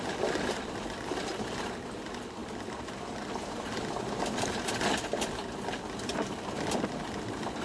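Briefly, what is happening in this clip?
Toyota Land Cruiser 120 on the move, heard from inside the cabin: steady road and engine noise with sharp knocks and rattles scattered through it.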